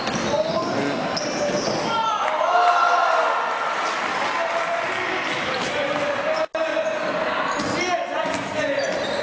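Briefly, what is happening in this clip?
Basketball bouncing on a hardwood gym floor during play, with many voices of players and spectators, echoing in a large gymnasium.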